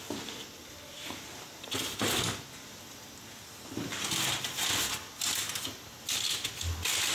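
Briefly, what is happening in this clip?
Hands handling and pressing pastry dough on a granite countertop: short bursts of rustling and tapping that come in four clusters, with quiet stretches between them.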